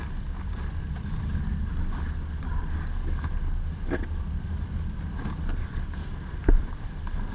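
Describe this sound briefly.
Rustling and handling noise of gear being worked into a backpack over a steady low rumble on the microphone, with a few sharp knocks.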